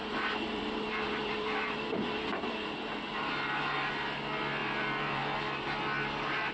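Large sawmill band saw running with a steady electric hum, its blade not cutting, while wooden boards are handled on its steel table. A few short wooden knocks, the loudest near the end.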